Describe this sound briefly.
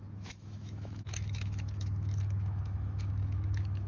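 Light clicks and rustles as a homemade broomstick-and-rope nunchaku is swung and caught in a thumb roll.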